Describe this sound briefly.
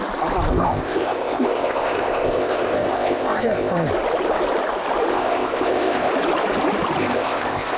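Shallow river water rushing steadily over a stony bed, with splashing from legs wading through the current and a few dull low thumps.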